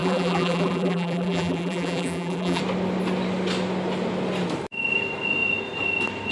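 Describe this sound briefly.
Madrid Metro S7000 train standing at the platform with its doors open, humming steadily in a low tone.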